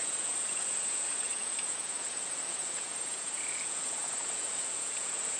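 Insects trilling: a faint, steady, high-pitched buzz that never stops.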